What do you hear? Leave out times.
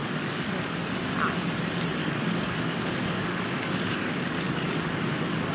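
Steady outdoor background hiss with faint scattered crackling ticks.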